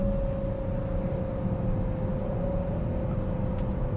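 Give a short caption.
Inside the cabin of a Peugeot 407 with the ES9A V6 engine, cruising at highway speed: a steady low road and tyre rumble under a steady engine hum that sinks slightly in pitch.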